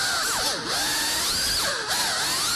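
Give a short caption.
3.5-inch cinewhoop FPV drone's motors and propellers whining, heard from on board.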